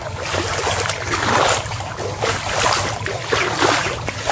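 Someone wading through shallow floodwater over a road: a run of irregular sloshing splashes of water around the legs.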